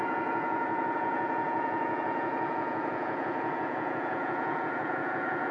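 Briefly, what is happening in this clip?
MTH Protosound 3 sound system in a USA Trains G-scale F-3 model diesel locomotive playing steady diesel prime-mover sound as the locomotives run.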